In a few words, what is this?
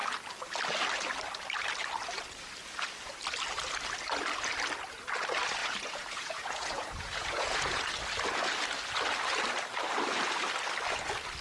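water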